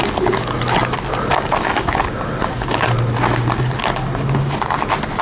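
Plastic shrink wrap on a sealed Prizm basketball card box crinkling as it is handled: a run of faint, irregular crackles.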